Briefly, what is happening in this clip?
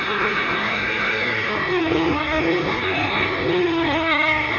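Moto2 racing motorcycle's Honda CBR600RR inline-four engine at racing speed, heard from onboard. The engine note rises and falls through the gears.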